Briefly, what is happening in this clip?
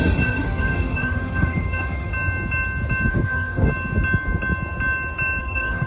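Railroad crossing warning bell ringing in a fast, even rhythm while the crossing gates rise after the train has cleared.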